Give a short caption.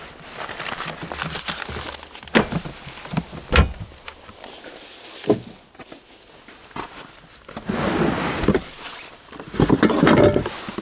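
Camp cooking gear being handled at the back of a vehicle: knocks and clunks of wooden drawers and items being moved, with stretches of rustling.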